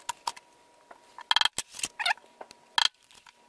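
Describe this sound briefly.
Hand work on a leather sheath at a workbench: scattered small clicks and handling noises.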